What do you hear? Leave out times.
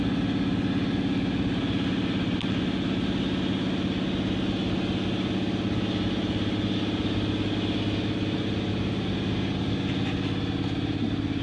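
Steady machine hum at a constant pitch, like a motor or fan running.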